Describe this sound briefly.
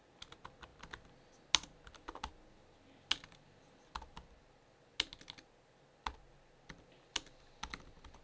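Typing on the ASUS Zenbook 14 UX3405 laptop's keyboard.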